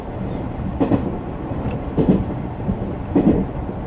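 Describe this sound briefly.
JR Central Series 383 tilting electric train running at speed, heard from inside the leading car: a steady low rumble with frequent clicks from the wheels on the track.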